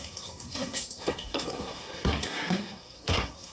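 Water dripping and splashing as a wet cloth bag of pap paste is lifted from a basin of its drained liquid and handled, with a few knocks, the loudest about three seconds in as the bag is set into a plastic box.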